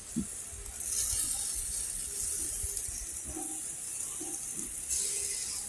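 Jerk chicken sizzling faintly on a drum grill as the pieces are turned. The hiss swells about a second in and again near the end.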